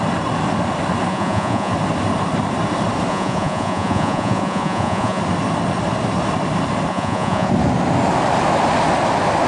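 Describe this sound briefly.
Home-built gas-turbine jet engine on a kart starting up on propane.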